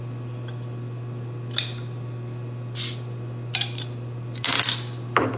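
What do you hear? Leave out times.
Glass Jarritos soda bottles being handled on a table: a few light clicks.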